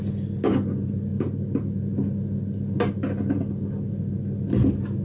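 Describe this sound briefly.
Scattered knocks and clicks as a sealed canister is handled and its stuck cap worked at, over a steady low hum.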